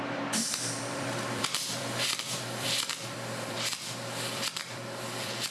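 MIG/MAG (GMAW) welding arc starting abruptly and running with a steady hiss broken by irregular crackling pops, over a low hum. The voltage is set too high for the wire feed speed, so the arc is starved of wire.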